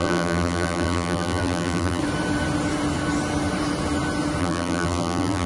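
Aster 180 book-sewing machine running, a steady mechanical noise with a constant hum and a fainter higher whine.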